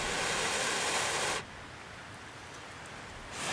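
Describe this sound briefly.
A person blowing long, steady breaths into a dry-grass tinder bundle to bring a smouldering ember up into flame.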